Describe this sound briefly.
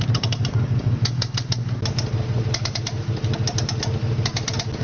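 Hand-cranked come-along winch ratcheting in irregular clusters of sharp clicks as it pulls the van's front wheels up onto a tow dolly, over the steady low hum of an idling engine.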